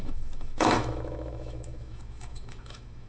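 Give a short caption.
A sealed trading-card box being cut and pried open. A scraping swish comes first.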